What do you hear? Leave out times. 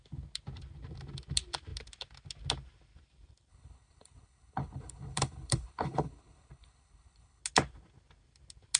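A hamster gnawing an in-shell peanut, the teeth cracking and crunching the dry shell in quiet, irregular runs of small sharp clicks with short pauses between them.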